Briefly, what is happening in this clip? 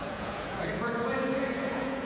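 A man's voice over a public-address system, echoing in a large hall, with the words smeared by the reverberation.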